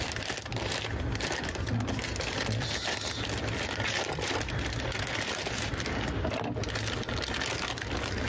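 Plastic poly mailer crinkling and rustling as it is slit with a folding knife and pulled open by hand, with scattered small crackles and a sharper snap about six and a half seconds in.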